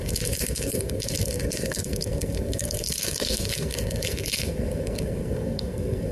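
Candy wrapper crinkling and tearing as it is pulled open by hand, in quick irregular crackles that are loudest about three and a half seconds in and stop about four and a half seconds in.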